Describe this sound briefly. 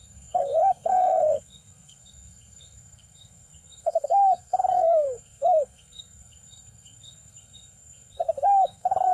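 Spotted dove cooing.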